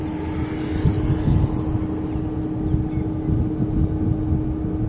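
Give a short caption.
Steady engine or motor running at one unchanging pitch over a low rumble.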